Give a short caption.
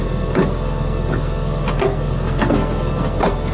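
A John Deere 6300 tractor's diesel engine running steadily while it powers a rear-mounted backhoe. Irregular sharp metal knocks and clanks come from the backhoe as it swings, dumps and digs.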